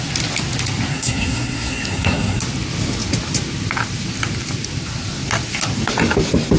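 Metal spoon scraping and clicking inside a crab shell while scooping out the yellow crab fat over a steel bowl. Light clicks and clinks are scattered throughout and come faster near the end.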